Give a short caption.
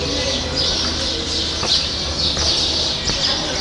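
A flock of small birds chirping steadily and densely, a continuous high twittering, with faint voices in the background.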